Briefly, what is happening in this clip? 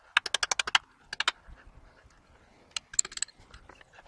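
Hammer striking the steel of an old plow frame, trying to drive out rusted-in 5/8-inch bolts: a scatter of sharp metallic clinks.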